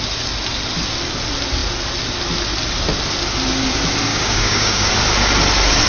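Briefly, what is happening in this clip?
Bacon, egg and buttered toast sizzling on a hot flat-top griddle.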